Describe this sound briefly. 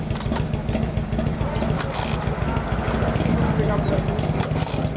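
Chopper motorcycle engine running with a fast, uneven low pulse, over a crowd's voices.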